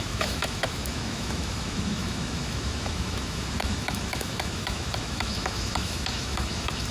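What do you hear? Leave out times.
A knife whittling a wooden stick, making crisp clicks as each stroke bites the wood.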